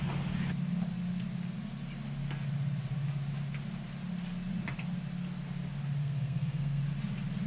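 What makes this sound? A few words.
soundtrack drone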